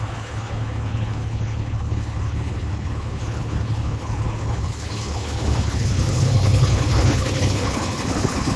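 Miniature railway locomotive's engine idling, a steady low drone that grows louder about five and a half seconds in.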